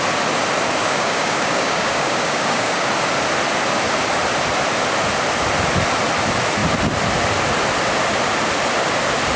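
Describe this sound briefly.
A waterfall cascading over tiered rock ledges, with a steady, even rush of falling water.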